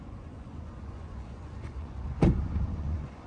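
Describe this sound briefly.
The truck's 5.3-litre V8 idling with a steady low rumble.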